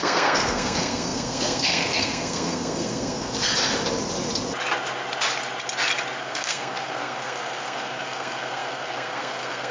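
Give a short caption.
Small steel fuel-injector parts clicking and clinking against a metal parts tray as they are sorted by hand: a string of sharp, separate taps. Later come stretches of steadier rushing hiss from the cleaning work.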